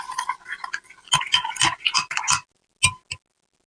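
Metal teaspoon stirring yeast into liquid in a glass measuring jug: soft scraping at first, then a quick run of sharp clinks against the glass, and two last clinks.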